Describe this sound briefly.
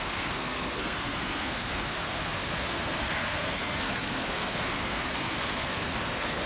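Swollen, muddy river in flood rushing past in a steady, unbroken rush of water.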